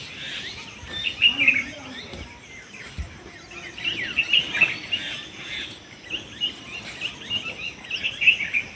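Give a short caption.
Small birds chirping and twittering in irregular bursts of quick, high calls, fairly faint, with a low background hum of outdoor noise.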